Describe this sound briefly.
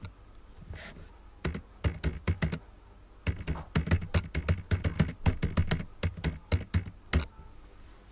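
Typing on a computer keyboard.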